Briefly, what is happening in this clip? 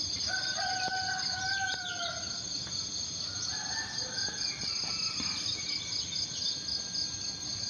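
A steady, rapidly pulsing high-pitched insect chorus, with a rooster crowing a few times and small birds giving short chirps.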